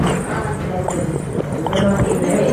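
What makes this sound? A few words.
clicks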